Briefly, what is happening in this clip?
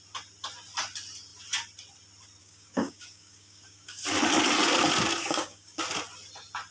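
Scattered clicks and knocks from hands working on an opened HP 126NW laser printer.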